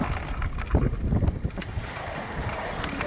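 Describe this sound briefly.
Wind buffeting the microphone over water rushing and splashing along the hull of a sailboat under way, with short sharp splashes scattered through.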